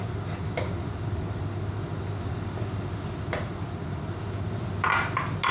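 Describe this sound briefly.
Kitchen clatter of dishes, pots and utensils being handled: scattered clinks and knocks.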